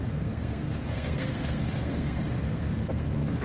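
Kitchen knife chopping boiled octopus on a plastic cutting board: a few light knocks of the blade on the board. Under them runs a steady low rumble, which is the loudest sound.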